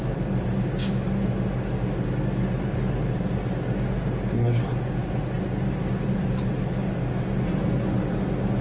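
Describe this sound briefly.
A steady low machinery drone from the construction site.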